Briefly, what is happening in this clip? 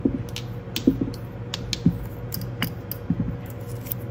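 Steady low hum of an air purifier, with scattered light clicks and taps from plastic nail swatch sticks and polish bottles being handled on a table.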